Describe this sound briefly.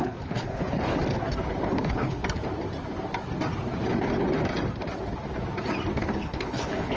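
Metal lathe running as it cuts a steel bar, a steady machine noise.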